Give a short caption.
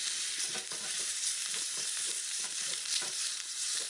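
Chopped mushrooms frying and sizzling in a tiny metal wok, with the wooden spatula scraping and tapping the pan as they are stirred.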